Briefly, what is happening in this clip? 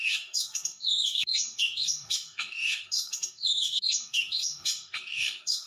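Oriental magpie-robin singing loudly in dense, quick high-pitched phrases.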